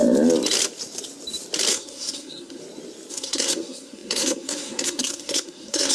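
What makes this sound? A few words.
lion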